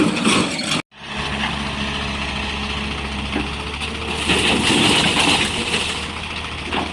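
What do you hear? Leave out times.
Diesel engines of a farm tractor and an excavator running. The first part is irregular and rattly; after an abrupt change a steadier low engine hum takes over.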